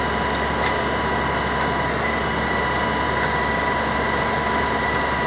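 Truck-mounted knuckle-boom grapple crane working its boom: a steady high hydraulic whine over the noise of the truck's running engine.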